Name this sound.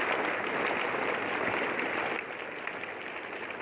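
applause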